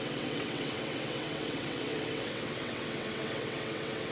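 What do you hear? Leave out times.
Steady mechanical hum with a fan-like whir from a running kitchen appliance.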